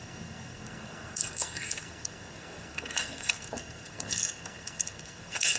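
Small metal clicks and scrapes from a stainless steel Parker Jotter ballpoint pen being reassembled: the refill going back in and the steel barrel screwed together. A sharper click comes near the end.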